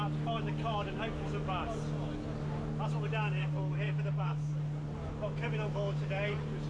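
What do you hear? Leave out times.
Motorboat engine running at high revs with the boat under way at speed: a steady drone.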